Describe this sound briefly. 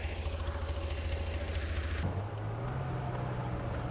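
Air-cooled Porsche 911 3.2 flat-six on 46 mm Weber IDA carburettors with SSI headers and a sports muffler, idling steadily just after starting.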